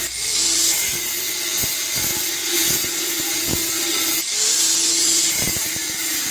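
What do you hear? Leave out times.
Electric angle grinder with a cutting disc running at a steady high whine, cutting into the steel shell of a refrigerator compressor with a gritty hiss of metal being cut. The sound breaks off briefly a couple of times, as the disc is lifted and set back to the cut.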